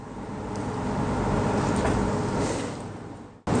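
Rustling, shuffling handling noise as the camera is picked up and moved. It swells over a couple of seconds, fades, and cuts off suddenly near the end.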